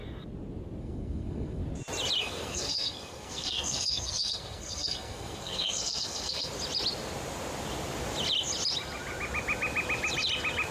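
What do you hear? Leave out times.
Small songbirds singing: varied chirping phrases and a short trill.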